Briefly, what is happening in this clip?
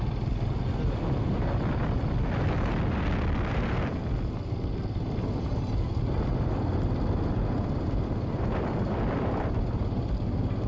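Motorcycle engine running steadily while being ridden along a road, heard from the bike.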